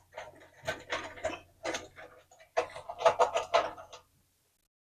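Irregular clicks and light metallic scraping from hands working loose the terminal nut on a room heater's heating-rod connection, in a run of short clusters.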